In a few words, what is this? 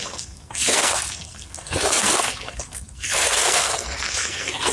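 lake waves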